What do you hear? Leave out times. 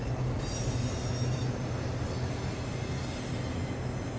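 Double-stack intermodal container train rolling past, its cars giving a steady rumble while the steel wheels squeal in thin, high tones that drift in pitch.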